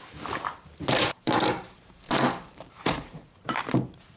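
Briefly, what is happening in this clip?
Pocket gear set down piece by piece on a wooden tabletop: about a dozen irregular knocks and clinks from a metal chain, knives and a leather pouch.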